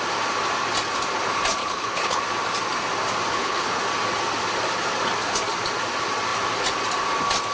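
Desktop photocopier running a copy job: a steady mechanical whir with a thin, steady high whine and scattered light clicks as sheets feed through.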